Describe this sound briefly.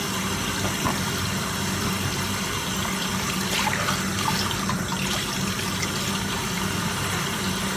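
Kitchen tap running steadily into a sink, with a few sharp knocks and clicks as a knife and chicken wings are handled in it.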